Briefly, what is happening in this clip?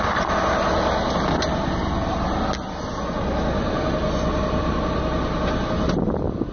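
Ford Crown Victoria P71's 4.6-litre modular V8 at a fast cold idle of about 1,200 rpm, shortly after a cold start in freezing weather.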